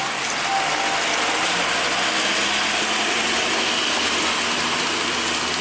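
Loaded cargo truck driving past close by, its diesel engine running steadily under the rumble of its tyres, loudest a few seconds in.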